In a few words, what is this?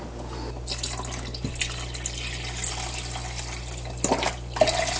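pouring liquid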